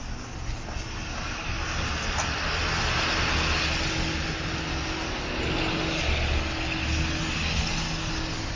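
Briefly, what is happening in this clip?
Street traffic.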